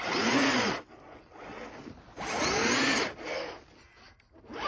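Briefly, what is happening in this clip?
RC off-road truck's electric motor and drivetrain whining in four bursts of throttle, the pitch rising and falling with each, as the tyres spin through snow.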